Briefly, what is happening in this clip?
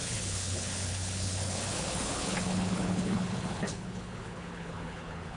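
Swordfish steak sizzling as it is laid on the hot, cooking-spray-coated grate of a Weber Jumbo Joe charcoal grill.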